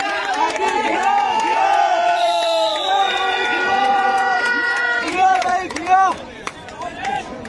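A man's voice chanting a quick, repeated rising-and-falling call, typical of a kabaddi raider's continuous 'kabaddi, kabaddi' chant during a raid. The call stretches into longer held notes in the middle. Crowd noise and scattered claps sit underneath.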